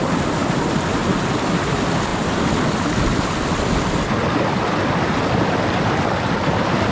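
Rushing water of a mountain stream and waterfall: a steady, loud, even noise that cuts in suddenly.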